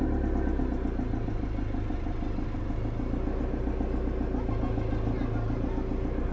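Engine of a small utility vehicle running steadily with a rapid, even firing pulse, heard from the covered, open-backed rear bed where passengers ride.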